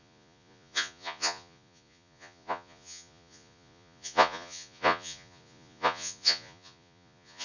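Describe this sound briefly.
A wrench clinking on the carburetor's mounting bolts and the metal around them as the bolts are worked loose: scattered sharp metallic clicks and taps at no steady rhythm.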